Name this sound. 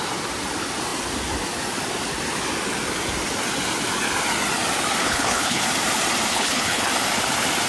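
stream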